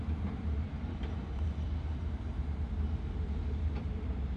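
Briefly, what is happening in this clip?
Diesel engines of hydraulic excavators running steadily at work, a low drone with a couple of faint knocks.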